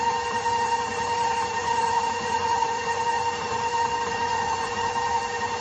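Electric stand mixer running at a steady speed, its flat beater churning thick cookie dough in a stainless steel bowl; the motor gives a constant whine.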